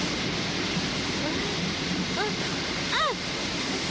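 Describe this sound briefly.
Forest ambience.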